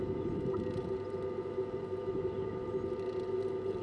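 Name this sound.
motor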